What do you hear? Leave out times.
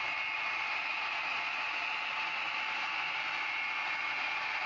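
H0-scale Märklin model trains running on the layout's metal track: a steady mechanical running noise of small motors, gears and wheels on the rails, unchanging throughout.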